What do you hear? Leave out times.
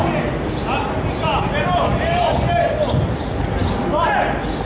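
Dull thuds of a football being kicked and struck a few times, with players calling and shouting to each other.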